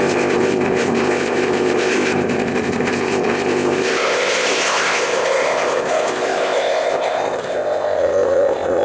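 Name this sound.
motorcycle engine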